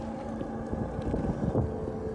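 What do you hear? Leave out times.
Electric motor and gear whine of a Traxxas TRX-4 RC crawler driving over rock, holding a steady pitch for most of the time.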